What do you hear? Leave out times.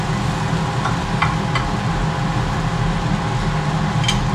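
Cooking a rolled omelette in a small rectangular pan on a gas hob: a steady low stove roar with frying hiss throughout.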